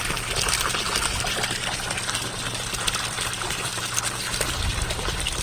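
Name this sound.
stream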